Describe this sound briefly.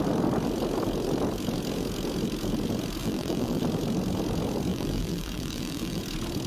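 Mountain bike coasting on asphalt without pedalling.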